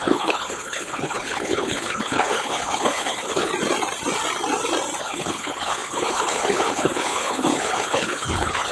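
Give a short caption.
Koshi River in high flood rushing through the barrage's open gates, mixed with heavy rain: a steady rushing roar of water that grows gradually louder.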